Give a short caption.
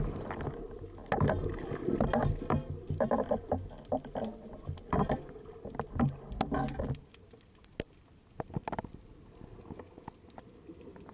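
Underwater water noise heard through a speargun-mounted camera's housing: loud, rough rushing with many knocks and clicks.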